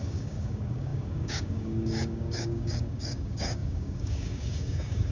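Aerosol spray can of Rust-Oleum Rust Reformer hissing in about six short squirts in quick succession, then one longer, fainter spray near the end, as rust-inhibiting paint goes onto drilled holes in bare sheet metal.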